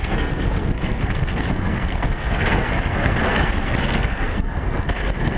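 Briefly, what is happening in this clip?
Wind buffeting a helmet-mounted camera and knobby tyres rattling over a dirt downhill trail as a mountain bike descends at speed.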